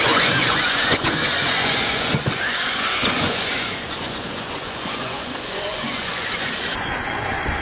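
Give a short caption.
Two radio-controlled monster trucks launching and racing side by side on dirt.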